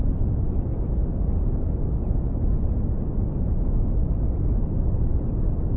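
Steady low rumbling noise with no distinct events, level and unchanging throughout.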